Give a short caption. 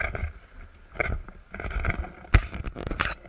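Handling noise from a handheld camera being carried and swung about.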